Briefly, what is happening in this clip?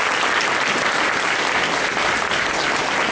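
Audience applauding.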